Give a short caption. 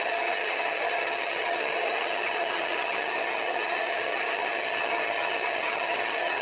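Electric hand mixer running on high speed, a steady motor whine as its beaters whip chilled fresh cream in a glass bowl.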